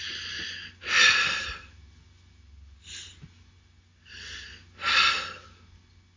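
A person breathing heavily, gasping: a softer breath followed by a louder one, twice, with a faint breath between the pairs, over a steady low hum.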